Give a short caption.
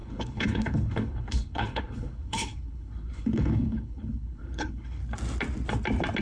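Steel gears and parts of a 1953 Dodge three-speed transmission clinking and scraping against each other and the case as the gear set is worked into line by hand: irregular metallic clicks and clanks, a few sharper knocks among them.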